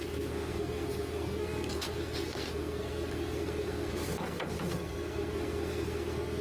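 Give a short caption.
An engine idling with a steady low hum that does not change, with a few light knocks and clicks on top.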